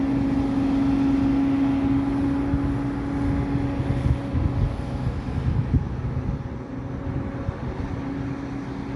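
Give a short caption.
A steady engine drone holding one low pitch, over a constant rushing background noise.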